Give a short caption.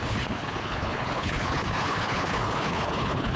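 Wind buffeting a helmet camera's microphone while riding along pavement and asphalt.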